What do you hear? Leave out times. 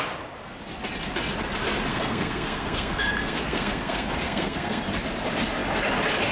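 Freight train rolling past close by, its wagons' wheels clacking over the rail joints in a steady clickety-clack.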